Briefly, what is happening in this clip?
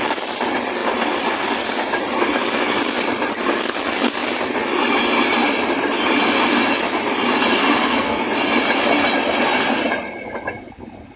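Class 91 electric locomotive and InterCity 225 Mk4 coaches passing at speed.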